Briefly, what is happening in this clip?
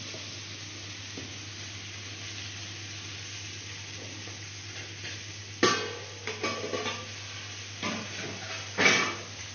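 Vegetables frying with a steady sizzle in a metal kadai on a gas burner, while a metal utensil stirs them, scraping and knocking against the pan several times.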